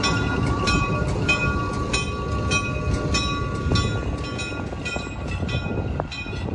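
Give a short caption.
A train rolling past on jointed track.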